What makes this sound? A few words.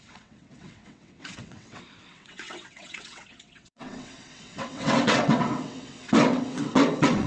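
burner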